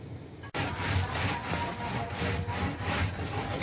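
Wooden straightedge scraped up and down over fresh cement render to level it, a quick run of about three rasping strokes a second that starts abruptly just under a second in.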